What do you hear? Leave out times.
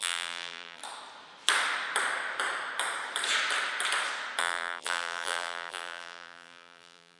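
Table tennis rallies: the plastic ball clicking sharply on the table and off the paddles in quick exchanges, in several rallies with short lulls between points.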